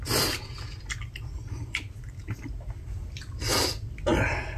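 A person chewing a mouthful of food, with small wet mouth clicks and two louder breathy bursts, about half a second in and again near the end.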